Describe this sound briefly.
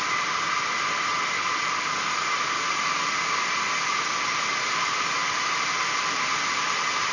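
Circular looms weaving polypropylene sack fabric: a loud, steady machine din with a high whine.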